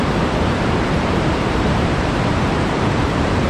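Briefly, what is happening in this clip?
Whitewater rapids of a fast mountain river rushing over boulders.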